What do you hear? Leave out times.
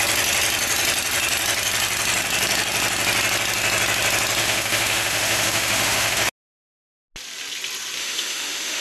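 Water-well drilling rig's engine running steadily with a fast even beat.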